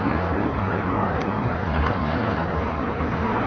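Steady low rumble of a running motor vehicle, with a faint even hum under it and a few light ticks.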